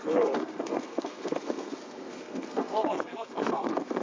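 Men's voices in short exclamations, over a steady rush of wind on the microphone, with a few sharp knocks.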